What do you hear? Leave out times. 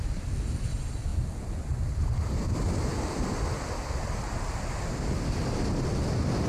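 Ocean surf washing up a sand beach.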